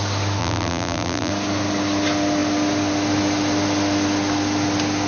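1-ton horizontal feed mixer running with a steady electric hum while its batch is emptied through the discharge chute.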